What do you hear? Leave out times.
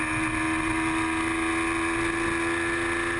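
Kawasaki Ninja 650R's parallel-twin engine running hard at racing speed, heard from the bike itself, with wind buffeting the microphone.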